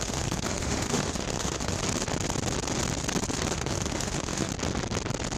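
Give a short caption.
Wind rushing over a helmet-mounted microphone, with the 2019 Suzuki V-Strom 650's V-twin engine running underneath at a steady road cruise.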